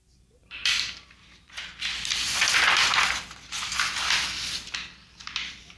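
Sheets of paper rustling and sliding against each other as they are moved by hand. A few scrapes start about half a second in, are loudest in the middle and die away near the end.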